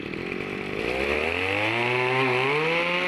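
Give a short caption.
Echo 253 brush cutter's small 23cc two-stroke engine running on test.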